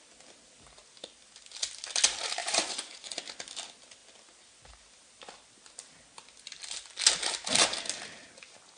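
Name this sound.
card wrapper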